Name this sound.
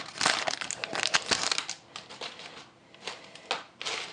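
card pack wrapper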